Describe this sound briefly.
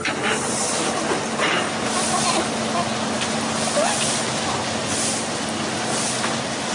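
A steady mechanical hum with a low, even drone running under a wash of background noise, with a few faint short sounds on top.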